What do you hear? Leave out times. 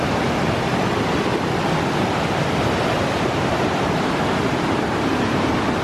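Whitewater rapids on the Nolichucky River rushing, a loud, steady, unbroken wash of water.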